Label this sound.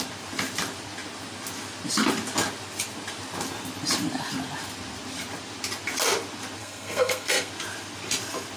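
food chopper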